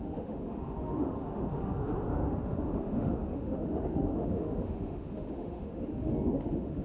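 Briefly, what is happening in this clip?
Long rolling thunder.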